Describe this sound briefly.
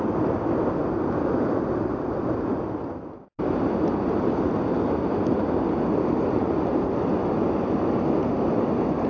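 Steady rushing of river current, a loud even hiss of water.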